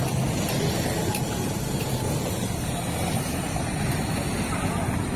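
Steady street traffic noise, with three-wheeled auto-rickshaws driving past close by.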